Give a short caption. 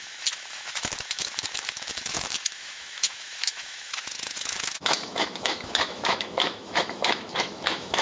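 Wooden pepper mill grinding peppercorns.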